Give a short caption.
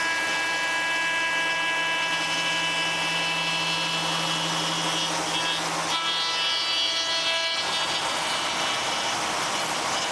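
Five-axis CNC router spindle running at speed with a steady high whine, its bit cutting into wood with a hiss.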